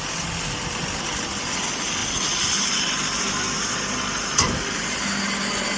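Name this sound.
baler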